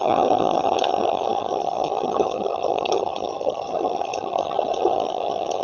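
Underwater ambience picked up by a submerged camera: a steady rushing water noise with scattered sharp clicks.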